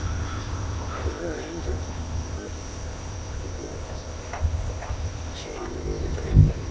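Outdoor ambience of insects keeping up a steady high-pitched drone over low wind rumble, with a single low thump near the end.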